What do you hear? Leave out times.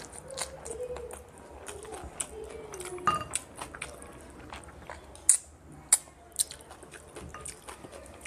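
Close-miked chewing of a mouthful of rice: soft wet mouth clicks and smacks.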